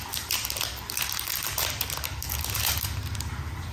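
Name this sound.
packing wrap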